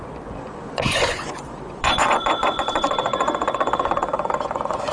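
The antique French mantel clock's strike bell, loose on a wooden table: a short scrape, then a sharp strike about two seconds in. The bell keeps ringing in a steady high tone while it rattles rapidly on its rim, the rattle slowly dying away.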